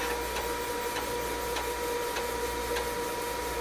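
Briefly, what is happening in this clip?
A 5.25-inch 360K floppy drive in an IBM PC XT clone reading the FORMAT program from disk: the drive spins with soft, regular ticks from the head. Under it runs the computer's steady whine and fan hum.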